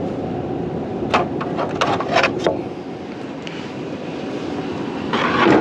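Several sharp clicks and knocks about a second in, then a louder scraping rustle near the end, over a steady low rumble: handling noise from someone moving about in an attic.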